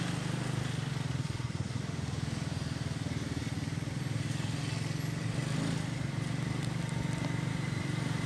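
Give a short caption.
Road traffic close by: a steady low engine rumble from buses, cars and motorcycles idling and passing.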